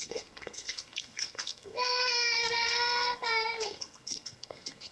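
A child chewing crunchy snack chips close to the microphone, making small crackling crunches. About one and a half seconds in she sings one high, steady note for over a second, then a shorter one.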